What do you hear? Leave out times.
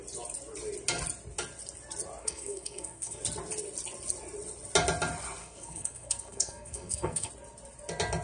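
Ground beef sizzling in a cast-iron skillet while a spatula scrapes and knocks against the pan, stirring it.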